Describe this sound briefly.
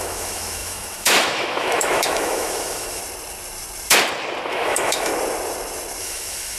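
Russian Nagant M1895 revolver firing 7.62×38mmR rounds.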